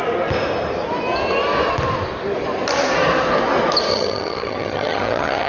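Basketball bouncing on a hardwood gym floor: a few separate thuds, the loudest a little over one and a half seconds in, over steady chatter of voices echoing in the gym.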